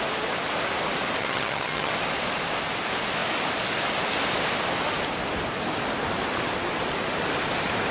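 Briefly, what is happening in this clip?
Ocean surf breaking and washing up a sandy beach: a steady rushing hiss of waves and foam that swells louder in places as sets come in.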